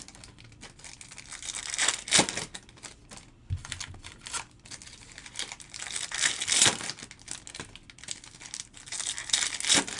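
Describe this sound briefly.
Trading card pack wrappers crinkling and tearing as Topps Stadium Club Chrome packs are opened and handled.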